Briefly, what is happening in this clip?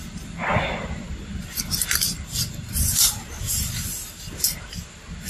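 A macaque biting and chewing leaves and stems: irregular crisp crunches and snaps.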